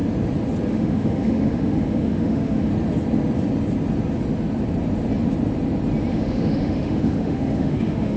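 Steady cabin noise of an Airbus A320-family airliner on approach to land, heard from a window seat beside the engine: an even, low rush of jet engine and airflow with a faint steady hum.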